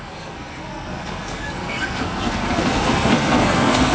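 A van driving past close by, its tyre and engine noise building steadily as it nears.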